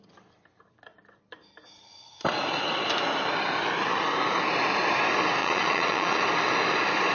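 Hand-held MAP gas torch: a few faint clicks and a low gas hiss, then it lights suddenly about two seconds in and burns with a loud, steady flame hiss.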